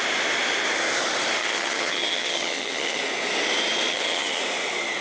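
Premium Foil Pro electric balloon inflator blowing air steadily through its hose into a large foil balloon, a loud even rush of air with a faint whine, as the balloon fills up.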